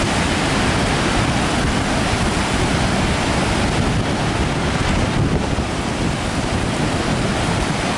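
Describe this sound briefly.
Stormy Baltic surf breaking on a sandy shore: a steady rush of waves, with strong wind buffeting the microphone.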